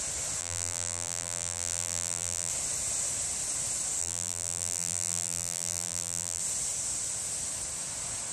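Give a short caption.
Heavy ocean surf breaking over rocks below a sea cliff: a steady, unbroken wash of noise, with wind gusting on the microphone as a low rumble.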